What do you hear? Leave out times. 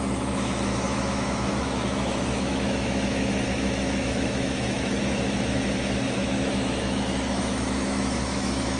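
Steady electric hum of a small aquarium air pump, with water bubbling and fizzing as air streams up from the airline in the tank.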